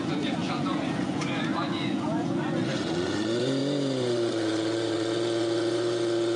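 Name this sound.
fire pump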